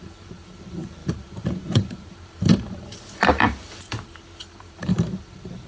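Fidget spinners clicking and clacking as they are handled, lifted off and set down on a stack and the tabletop. There are scattered light clicks, and two sharp clacks in quick succession about three and a half seconds in.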